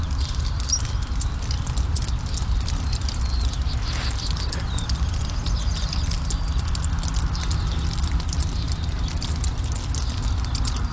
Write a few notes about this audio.
The recording was made immediately after the ligtning storm using a custom pair of binaural microphones.